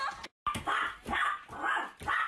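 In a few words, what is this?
dog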